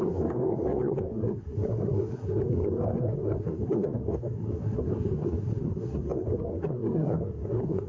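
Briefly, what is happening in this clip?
Wind buffeting the microphone: a steady, gusty rumble that rises and falls in strength.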